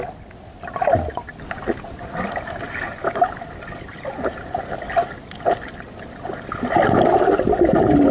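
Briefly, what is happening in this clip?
Muffled underwater sound through an SJ4000 action camera's waterproof case: scattered sharp knocks and bumps against the case over a faint steady hum.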